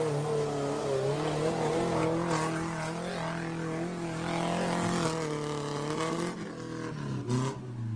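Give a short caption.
Suzuki Jimny's engine revving up and down under load as it crawls over rocks and mud, the pitch rising and falling again and again.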